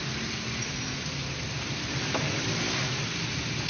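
Hot oil sizzling steadily in a deep fryer as breaded zinger chicken pieces fry in a wire basket, over a low steady hum, with one light knock about two seconds in.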